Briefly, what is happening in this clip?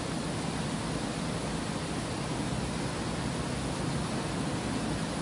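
Water pouring over a small concrete weir, a steady even rush.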